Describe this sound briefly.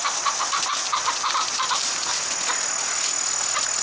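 Domestic chickens clucking and squawking.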